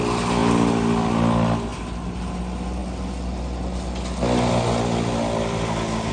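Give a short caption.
Tractor engine driving a PTO-powered chaff cutter that is chopping green bullet grass (napier) fodder, running steadily under load. Its pitch and loudness jump several times.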